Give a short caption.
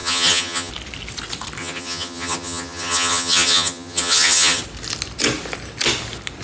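Clear glitter slime full of foam beads being stretched, pressed and squished by hand: irregular sticky crackles and sharp popping snaps, coming in bunches with quieter pauses between.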